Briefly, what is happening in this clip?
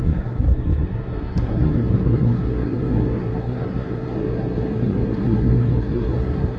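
An R-410A central air conditioner's outdoor condensing unit running steadily, its condenser fan and compressor giving a low, even hum.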